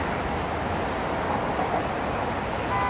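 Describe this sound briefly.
Distant city traffic hum, steady and low.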